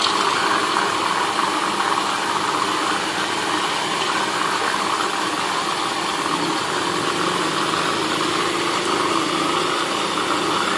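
Aquarium pump running with a steady hum and hiss.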